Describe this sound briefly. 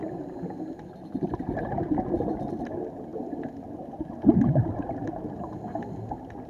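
Scuba diver breathing through a regulator underwater.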